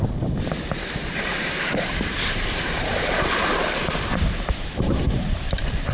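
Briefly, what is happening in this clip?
Mountain bike riding over a rough dirt trail: wind on the microphone and tyre noise, with the bike rattling and knocking over bumps.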